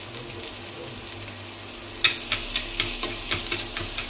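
Garlic frying in hot oil in a pan with a steady sizzle; about two seconds in, sharp crackles and pops set in, the first the loudest.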